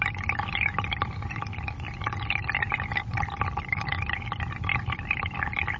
Houtrustweg, Den Haag - hydrophone rec of a little stream next to a drain
Mic/Recorder: Aquarian H2A / Fostex FR-2LE
The Hague, The Netherlands, 1 May 2009, 14:30